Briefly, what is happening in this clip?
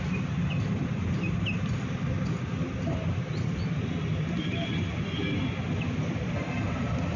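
A chick peeping in short, high cheeps scattered throughout.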